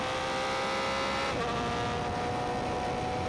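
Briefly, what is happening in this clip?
Onboard sound of an Atlantic open-wheel race car's engine at racing speed.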